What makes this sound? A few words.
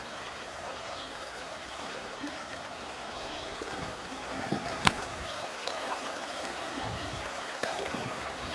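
creek water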